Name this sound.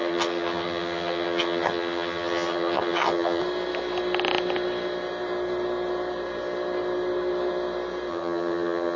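sewing machine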